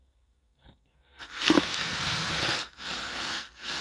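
Close rustling and scraping, with a few small knocks, from dolls and the recording phone being handled next to the microphone. It starts about one and a half seconds in and comes in three stretches.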